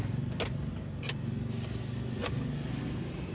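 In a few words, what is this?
ignition key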